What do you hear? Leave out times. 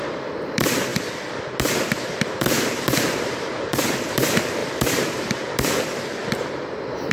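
A multi-shot consumer fireworks cake firing. It starts suddenly with a dense barrage of rapid pops over a steady hiss.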